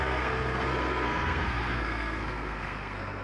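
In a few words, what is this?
car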